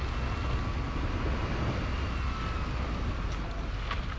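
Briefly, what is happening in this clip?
Wind buffeting the microphone over a steady low rumble from a slow-moving car.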